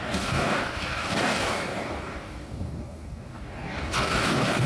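Small waves washing against the shore: three rushing swells of water noise, the last one the loudest and ending abruptly.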